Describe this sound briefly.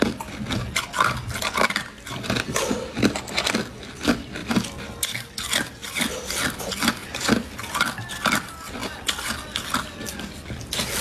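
Frosty white ice cubes being bitten and chewed close to the microphone: a fast, irregular run of sharp cracks and crunches.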